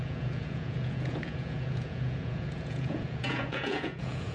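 Rainbow sprinkles being scooped from a stainless steel topping bin: a brief clatter of the scoop on metal and sprinkles rattling about three and a half seconds in, over a steady low hum.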